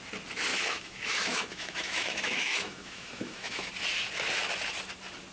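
Paper towel wiping glue squeeze-out off a clamped wooden mold: several short rustling swipes of paper on wood, with crinkling of the towel.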